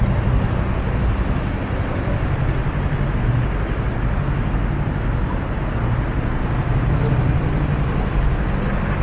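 Steady road traffic noise: a continuous low rumble of passing cars, with no single vehicle or event standing out.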